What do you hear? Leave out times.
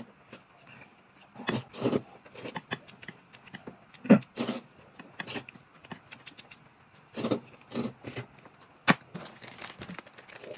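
Close eating sounds: wide noodles being slurped and chewed, with sips and swallows of soybean milk from a glass, in short irregular bursts with pauses between.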